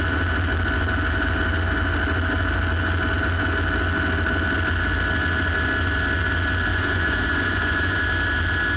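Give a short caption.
Light turbine helicopter in flight, heard from inside the cockpit: a steady high turbine whine over the rapid low beat of the rotor.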